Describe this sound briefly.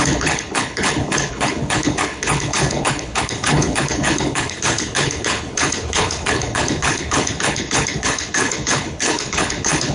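Hand-cranked friction apparatus for the mechanical equivalent of heat being turned quickly and steadily, giving a fast, even run of mechanical clicks. The crank drags a cord around a metal cylinder, heating it by friction.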